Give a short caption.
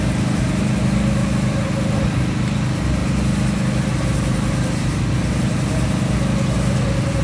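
Steady engine-like hum of construction machinery running on a screeding job.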